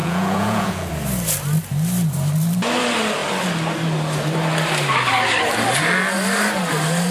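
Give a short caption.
Rally car engines driven hard in several short clips one after another, the revs rising and dropping again and again through gear changes and lifts off the throttle.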